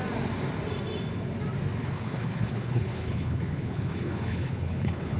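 Steady low rumble of a small engine running, with general street noise around it.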